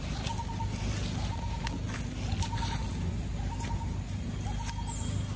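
Young macaques wrestling on dry leaf litter: faint rustles and scuffs over a low steady rumble, with short chirps recurring about once a second.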